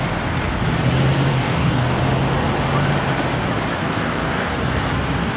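City road traffic: a steady wash of traffic noise with a low, steady engine hum from a bus running close by, a little louder through the middle.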